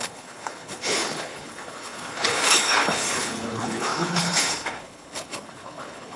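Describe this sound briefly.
Scrapes and knocks from handling a stiff black cover on the front of a radial engine.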